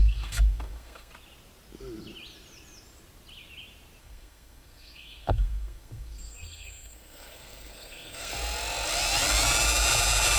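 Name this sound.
drill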